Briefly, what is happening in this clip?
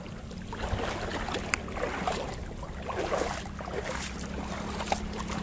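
A steady low hum runs throughout.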